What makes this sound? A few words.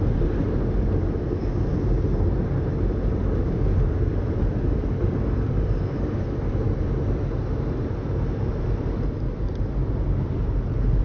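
freight train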